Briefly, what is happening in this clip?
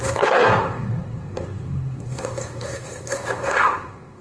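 Kitchen knife slicing through the white bulbs of green garlic onto a cutting board, each cut a crisp crunch ending in a knock of the blade on the board.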